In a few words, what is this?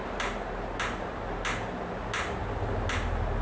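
screwdriver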